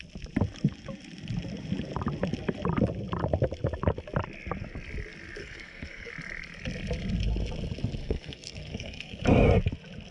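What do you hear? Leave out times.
Underwater sound on a scuba dive.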